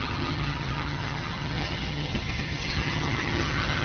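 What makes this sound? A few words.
model train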